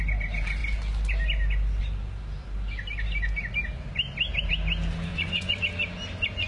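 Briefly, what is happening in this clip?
Songbirds chirping in quick runs of repeated high notes, over a steady low rumble.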